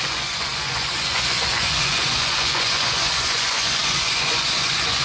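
Battery-powered Tomy toy trains and cars running on plastic track: a steady whir of their small motors and gearing, with a couple of faint clicks.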